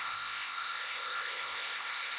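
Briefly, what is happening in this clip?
X2 mini-mill spindle running while center drilling a metal block: a whine that rises in pitch as the motor comes up to speed, holds steady and high.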